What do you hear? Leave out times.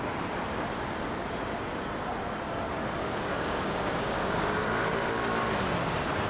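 Busy city street ambience: steady road traffic noise.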